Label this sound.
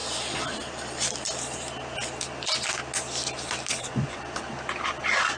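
trading cards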